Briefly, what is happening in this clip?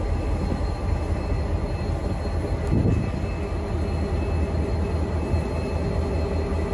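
Aurizon freight train's diesel locomotives rumbling past slowly on street-running track, with the wheels squealing on the rails in drawn-out steady tones.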